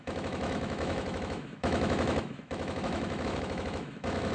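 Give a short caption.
Rapid automatic gunfire, like a machine gun, in seven long bursts broken by brief pauses.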